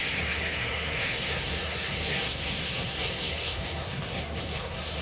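A hand scrubbing a cat's wet fur: a steady scratchy rubbing hiss over a low hum.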